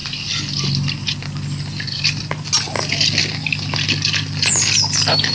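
Hand rinsing and squeezing wet flattened rice (poha) in a small steel pot: soft wet crunching and crackling with an occasional click of grains or fingers against the pot. A faint steady low hum sits underneath.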